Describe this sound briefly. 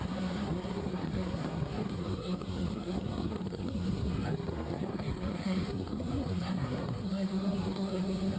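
DJI Phantom quadcopter's electric motors and propellers buzzing steadily in flight, heard from the GoPro mounted on it, with wind rushing over the microphone.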